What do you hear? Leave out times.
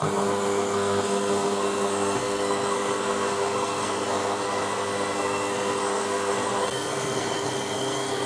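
A few light clicks and knocks.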